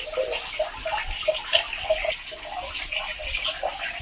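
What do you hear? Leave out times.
Creek water running steadily.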